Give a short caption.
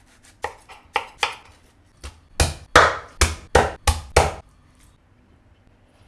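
Kitchen prep sounds: bursts of quick knocks and clinks from utensils and bowls.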